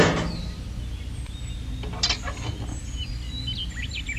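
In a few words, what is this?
engine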